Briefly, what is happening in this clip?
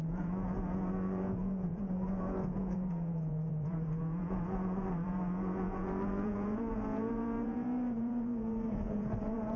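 Honda Civic Type R's K20A four-cylinder VTEC engine heard from inside the cabin, driven hard and held high in the revs, with the pitch dipping and climbing again through gear changes and lifts.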